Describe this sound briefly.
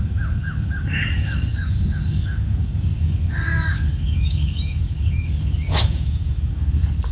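Birds calling outdoors.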